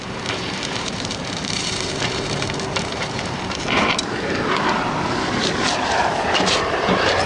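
Oxyacetylene torch flame hissing steadily while welding a car's steel running board, with many small crackles and pops from the weld puddle and filler rod. A louder burst comes about halfway through.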